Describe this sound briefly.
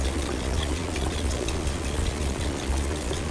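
Liquid poured from a plastic jerrycan into a Stihl chainsaw's tank: a faint, steady trickle.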